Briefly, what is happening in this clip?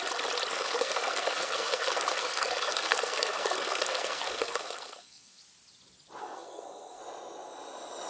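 Water running and trickling, as in a stream.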